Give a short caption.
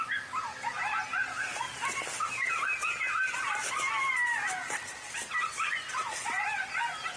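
Coyote pup howls and yips, many high wavering calls overlapping and sliding down in pitch.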